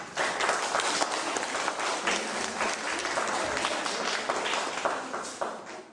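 Audience applauding: a dense patter of many handclaps that cuts off suddenly near the end.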